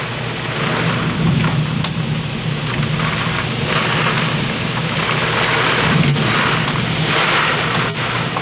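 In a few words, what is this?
rain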